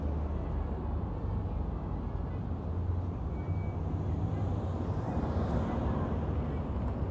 Downtown Halifax, Halifax, NS, Canada - Traffic light tunes
Halifax traffic lights play tunes when they are green for pedestrians to cross. You hear them at many street corners in the center of town.
October 2015